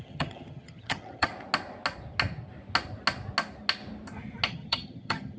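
A small hammer striking a nail into a wooden post again and again, about three sharp, even strikes a second, fixing netting to the post.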